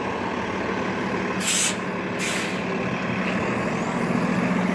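Transit bus pulling away from the curb, its engine running with a steady drone that grows a little louder toward the end. Two short, sharp air-brake hisses come about a second and a half and two and a half seconds in.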